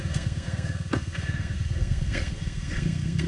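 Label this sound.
motorcycle engine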